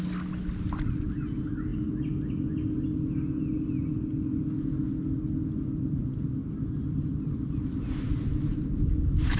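Outdoor ambience on a lake: a steady low hum with wind rumbling on the microphone, and faint bird chirps in the first half. A couple of brief swishes near the end.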